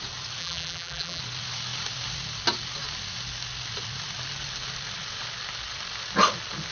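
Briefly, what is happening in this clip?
Pork and vegetables sizzling in hot oil in a wok while a metal slotted spatula stirs and scrapes them, with small clicks of the spatula on the pan.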